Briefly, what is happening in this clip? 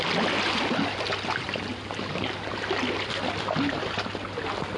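Sea water sloshing and lapping against the rocks close to the microphone, with small splashes and trickles.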